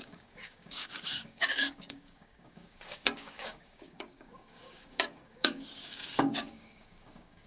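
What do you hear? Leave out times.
Knife filleting a red ear sunfish (shellcracker).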